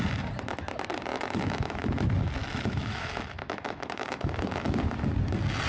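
Aerial fireworks bursting overhead: a dense, rapid crackling of many sharp pops, mixed with repeated low booms and a rush of hiss near the start and again near the end.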